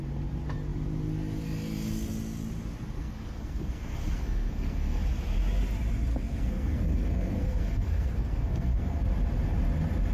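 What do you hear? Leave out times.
Road vehicle driving along a city street: steady engine and road rumble.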